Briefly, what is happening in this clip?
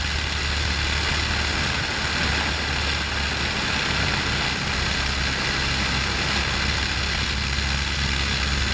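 de Havilland Tiger Moth's four-cylinder Gipsy Major engine heard from inside the open cockpit, running steadily at cruise-climb power with a deep even drone, under a steady rush of slipstream air.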